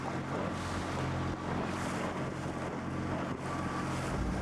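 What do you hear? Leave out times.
Motorboat engine running steadily under wind and water noise.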